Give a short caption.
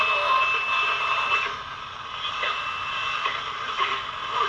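Six-transistor pocket AM radio's small speaker playing hissy reception.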